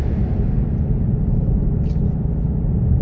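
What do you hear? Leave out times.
Dodge Challenger R/T's V8 engine running steadily under way, heard from inside the cabin together with road noise.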